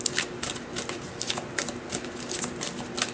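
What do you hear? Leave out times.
A deck of oracle and tarot cards being shuffled by hand.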